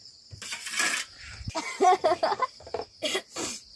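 Water poured from a plastic bottle splashing in short bursts as a child washes his hands and mouth, with a few brief vocal sounds from the child. Insects chirp steadily throughout.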